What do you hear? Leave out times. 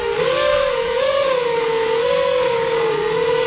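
Five-inch FPV quadcopter's brushless motors (Rotor Riot Hypetrain 2306) and three-blade props whining as it hovers close in, the pitch rising and falling with small throttle corrections.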